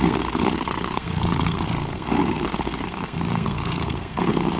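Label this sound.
cat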